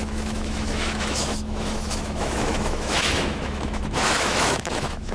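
Car on the move: a steady low engine and road drone, with gusts of wind buffeting the microphone several times, the strongest over the last two seconds.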